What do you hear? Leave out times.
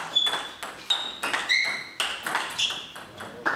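Table tennis rally.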